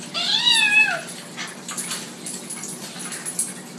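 Kitten meowing once, a single call of about a second that rises and then falls in pitch, followed by a few short clicks.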